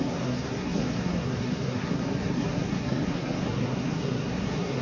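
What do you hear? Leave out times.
Car running, heard from inside the cabin: a steady low engine hum with a light haze of road and cabin noise.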